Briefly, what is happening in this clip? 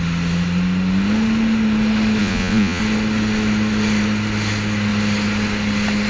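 Jet ski engine running under way with a steady rushing noise of wind and water.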